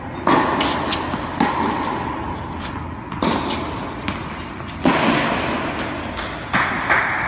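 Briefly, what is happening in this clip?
Tennis balls struck by rackets and bouncing on an indoor hard court: irregular sharp cracks that echo through the hall, over steady background noise.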